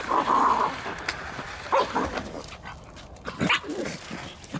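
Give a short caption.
Pug puppy barking.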